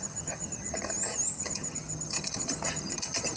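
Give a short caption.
Honey badger struggling to free itself from a narrow tree-hive entrance where it is wedged: irregular sharp scratches and scrapes of claws and body on bark and wood.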